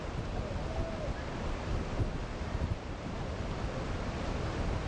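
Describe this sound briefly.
Rushing of a flooded river through rapids, a steady loud wash of whitewater, with gusts of wind buffeting the microphone.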